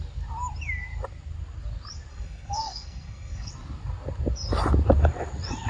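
Small birds chirping in short, separate calls over a low rumble. In the last two seconds a run of sharp crackling and rustling clicks takes over as a macaque moves off with food.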